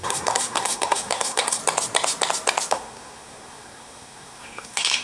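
MAC Fix+ Gold setting spray bottle being worked at the face: a fast run of short, sharp spritzing sounds for about three seconds, then one short hiss about five seconds in.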